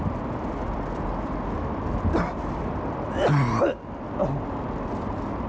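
Steady car cabin noise, the engine and tyres running on the road inside a tunnel. Two short voice sounds break through around the middle, the second louder.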